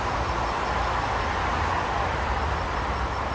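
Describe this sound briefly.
Outdoor ambience in the rain.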